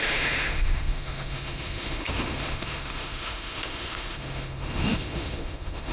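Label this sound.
fishing reel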